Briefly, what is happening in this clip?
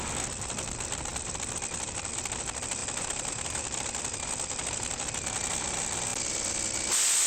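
Supercharged nitromethane-burning Top Fuel dragster V8 running at full throttle, recorded on board just behind the blower and heavily overdriven.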